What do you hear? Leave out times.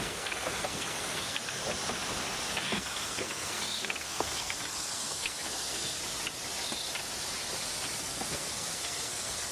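Narrow-gauge steam train passing close by: a loud steady hiss of steam with many short clicks of wheels over the rail joints.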